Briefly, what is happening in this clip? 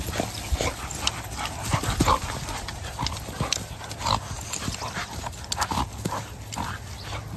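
A chocolate Labrador puppy and a doodle play-fighting: short, irregular dog vocalizations mixed with the thud and scuffle of paws on dry ground.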